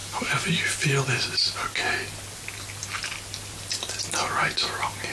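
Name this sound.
whispering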